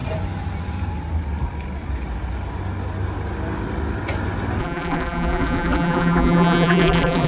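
Motor vehicle engine running nearby over street noise, growing louder over the last few seconds as it draws closer.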